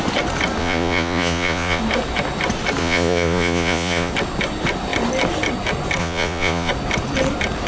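Steady, even ticking, about four ticks a second, over a faint low murmur.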